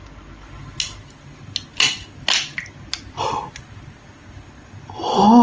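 EZCracker plastic egg cracker squeezed shut: a handful of sharp clicks and snaps as its blade cracks the eggshell and the shell halves open, the loudest about two seconds in. Near the end a drawn-out vocal exclamation of surprise.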